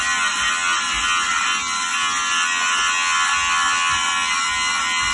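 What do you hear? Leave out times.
Electric beard trimmer running steadily as it is worked up the back of the head and neck, cutting short hair.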